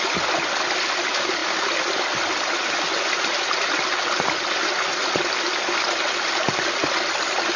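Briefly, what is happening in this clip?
Mountain stream water cascading down a stepped rock channel, a steady rushing splash.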